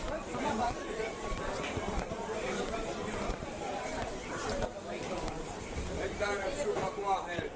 carmel-market, tel-aviv/yafo - carmel-market
a walk starting at Shafar 10, where a Cafè named שפר is, heading to the market, going right hand till the end at Magen David Square. Takes about 9 minutes.